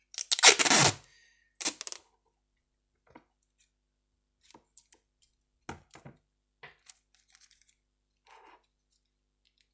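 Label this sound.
adhesive tape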